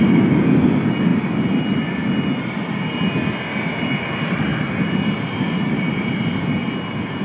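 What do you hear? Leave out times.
McDonnell Douglas MD-83 freighter's tail-mounted Pratt & Whitney JT8D-219 turbofans running at taxi power.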